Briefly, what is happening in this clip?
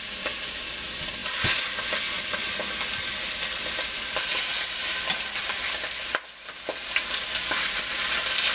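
Raw seasoned chicken pieces sizzling in hot canola oil in a stainless steel pot, a steady frying hiss, with scattered light clicks as pieces are set down.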